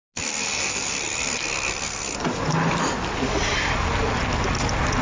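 Steady rushing of wind on the microphone and road noise from a bicycle riding along a street. It starts a moment in, carries a thin high whine that stops about two and a half seconds in, and has a few light clicks.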